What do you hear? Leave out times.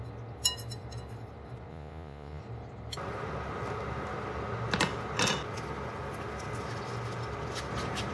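Scattered light clinks of a glass mixing bowl and metal tongs as hands press panko breadcrumbs onto pieces of meat.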